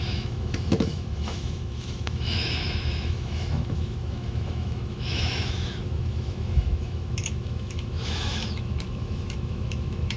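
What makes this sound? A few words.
hex driver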